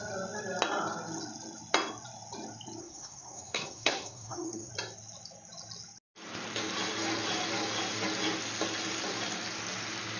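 Sliced onions frying in oil in an aluminium pot, a slotted metal spoon clinking and scraping against the pot several times in the first half. After a brief break in the sound about six seconds in, a steady sizzle.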